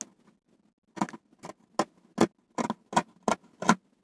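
Scissors snipping through polar fleece fabric: a quiet run of about ten short sharp clicks, a few a second, as the blades close, starting about a second in.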